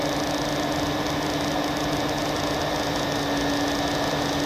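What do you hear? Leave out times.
Twin-engine FPV model airplane in flight, heard from its onboard camera: the motors run at a steady pitch, a hum with a thin high tone over an even wind rush.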